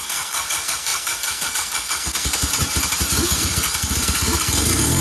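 Acura RSX Type S's 2.0-litre four-cylinder engine cranked on the starter for the race car's first start. It sputters and fires unevenly for a couple of seconds, then catches about four and a half seconds in and runs, its revs rising and settling.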